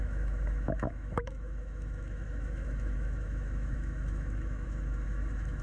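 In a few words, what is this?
boat engine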